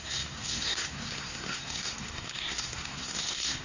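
Plastic seasoning sachets from a packet of Korean spicy instant noodles crinkling as they are handled, in a rapid, irregular crackle.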